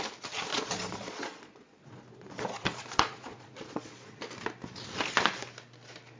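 Paper flyer and packaging rustling and crinkling as they are handled, in three or four bursts with a sharp crackle about three seconds in.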